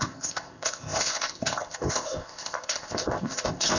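Light clinking and ticking of a metal-hooked fishing lure being handled as it is worked free of a fish, in short irregular clicks, over a faint steady hum.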